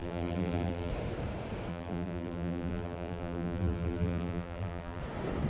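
Wind buffeting the microphone over the steady wash of sea surf on rocks, swelling and easing.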